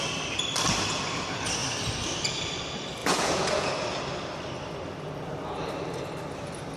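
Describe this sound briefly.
Badminton racket strokes on a shuttlecock during a doubles game, sharp hits echoing in a large sports hall. There are a few scattered hits early on.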